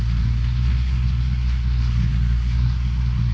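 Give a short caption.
Ford 8N tractor's four-cylinder flathead engine running steadily at an even speed.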